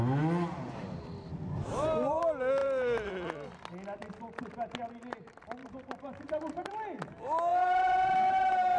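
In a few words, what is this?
motorcycle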